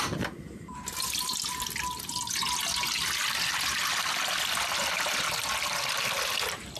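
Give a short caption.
Water splashing and sloshing as eggs are rinsed by hand in a plastic basin of water.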